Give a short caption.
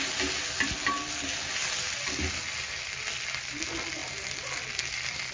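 Tempering of curry leaves, mustard seeds and urad dal sizzling in hot fat on a cast-iron tawa, with a steel spatula scraping and stirring them.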